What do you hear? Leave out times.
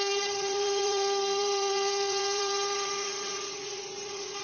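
CNC router spindle whining steadily at a high pitch while its V-bit carves grooves into a wooden door panel.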